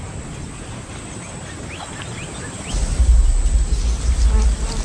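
Outdoor bush ambience with a few short, faint rising bird chirps, then a deep low rumble that starts about two and a half seconds in and carries on.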